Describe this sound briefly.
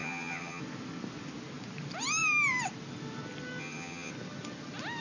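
Four-day-old kittens mewing while their mother licks them clean: three short, high-pitched cries that rise and fall in pitch.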